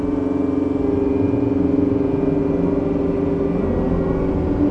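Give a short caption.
Kubota tractor's diesel engine working under load at steady high revs while it pulls on tow straps to free a stuck skid steer. The pitch sags and shifts slightly a few times as the load changes.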